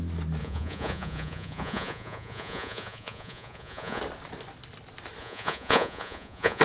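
Padded plastic mailer crinkling and rustling as it is handled and slit open with a utility knife, with a cluster of louder, sharper crackles near the end.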